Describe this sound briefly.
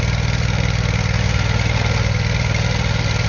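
Vermeer SPX25 vibratory plow running steadily, its engine and vibrating plow blade working as the tracked machine pulls the blade through the ground.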